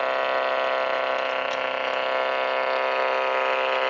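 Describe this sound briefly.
AM radio speaker blaring electrical interference.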